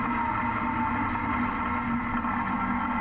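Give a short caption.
Rallycross car's engine running hard, heard from inside the cockpit.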